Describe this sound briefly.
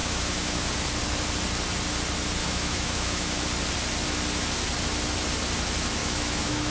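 Steady hiss of analogue TV-style static, with a faint low hum underneath.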